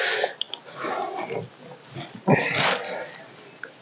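A person's quiet breaths close to the microphone, about three soft exhalations a second or so apart.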